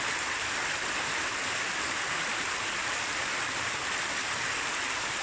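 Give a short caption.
Shallow mountain river running over a rocky bed: a steady, even babble and rush of water.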